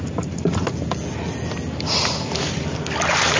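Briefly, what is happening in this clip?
Shallow water sloshing and splashing as someone wades and works an electrofishing pole through a flooded field.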